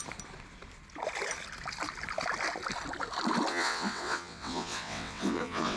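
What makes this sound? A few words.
fish splashing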